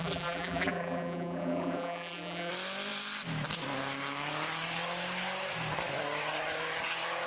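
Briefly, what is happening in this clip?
Subaru Impreza rally car's flat-four engine revving hard as the car accelerates out of a gravel hairpin. The pitch climbs through the gears.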